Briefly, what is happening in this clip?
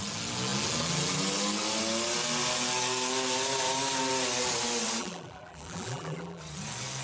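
Demolition-derby compact car engines revving hard while the cars push against each other.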